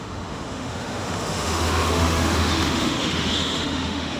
Sound effects > Vehicles
Car-passing 19
car, drive, engine, hervanta, outdoor, road, tampere